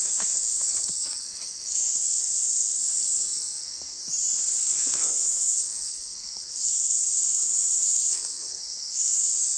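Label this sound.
insects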